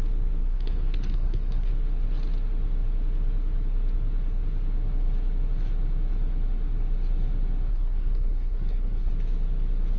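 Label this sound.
bus engine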